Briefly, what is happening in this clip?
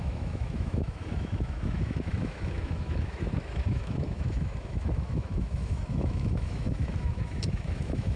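Wind buffeting a handheld microphone on a walk: a loud, uneven low rumble broken by frequent short knocks.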